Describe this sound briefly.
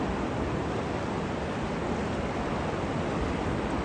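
River rapids.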